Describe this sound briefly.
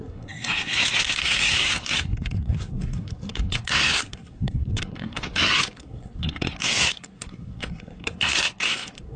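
Ryobi three-speed cordless impact wrench (rattle gun) hammering the wheel nuts loose.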